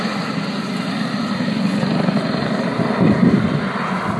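Distant rescue helicopter's rotor and engine drone, fading slightly as it flies away, with a brief louder low rumble about three seconds in.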